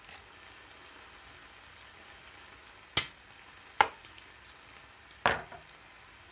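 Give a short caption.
An egg frying in butter in a pan, a steady sizzle broken by several sharp clicks.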